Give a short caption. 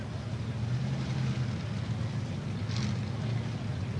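Engines of a field of short-track stock cars running slowly behind the pace truck under caution: a low, steady drone that slowly grows louder.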